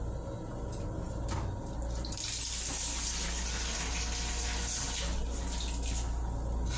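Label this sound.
faucet and hand dryer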